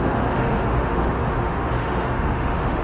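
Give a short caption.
Honda CBR650R's inline-four engine running at low revs with steady road and wind noise, a few faint clicks over it.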